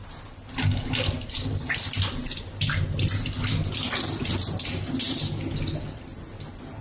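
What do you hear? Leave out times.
Water from a stainless scrub sink's gooseneck tap running and splashing over hands and forearms as they are rinsed during a surgical hand scrub.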